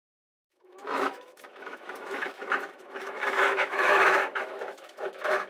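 Heavy plywood crate, about 300 pounds, rolled across a concrete floor on two furniture dollies. The casters make a continuous scraping rolling noise with a faint steady tone underneath. It starts about half a second in, is loudest around the middle and eases off near the end.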